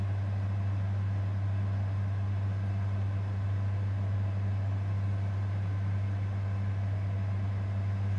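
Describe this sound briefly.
A steady low hum running unchanged throughout.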